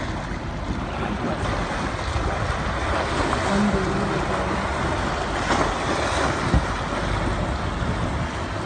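Steady wind buffeting the microphone over rushing, lapping river water around a boat, with a brief low hum about three and a half seconds in.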